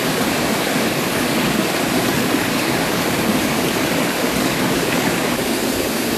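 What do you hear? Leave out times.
Steady rushing of flowing water, like a stream.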